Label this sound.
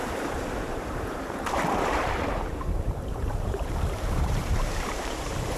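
sea waves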